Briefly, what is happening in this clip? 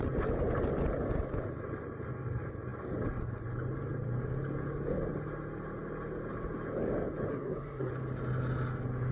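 An off-road vehicle driving on a rough gravel dirt road, heard from on board: the engine's steady hum over the rumble and rattle of the tyres and body on the uneven surface.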